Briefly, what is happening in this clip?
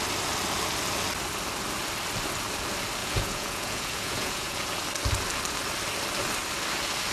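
Chicken, onion and bell peppers sizzling in a frying pan in oil while a spatula stirs them.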